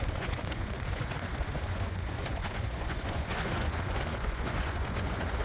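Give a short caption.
Ford pickup truck driving on a gravel road: a steady low road rumble with a dense crackle and patter of gravel under the tyres, heard through the open side window.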